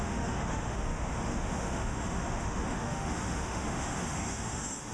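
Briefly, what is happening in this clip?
Steady city street traffic noise, a continuous hiss with a low hum under it.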